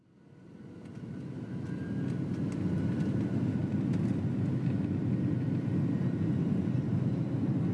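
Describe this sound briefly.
Cabin noise of a Boeing 737-800 on its takeoff roll, heard from a window seat: a steady low rumble of the CFM56 engines and the wheels on the runway.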